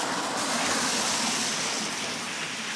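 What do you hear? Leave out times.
A vehicle passing by on the street.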